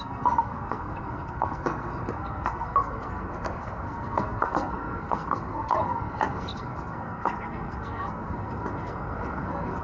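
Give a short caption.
Pickleball paddles hitting the hard plastic ball during a rally.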